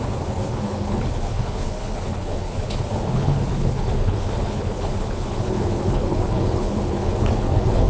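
Car driving on a road, heard from inside the cabin: a steady low rumble of engine and tyre noise.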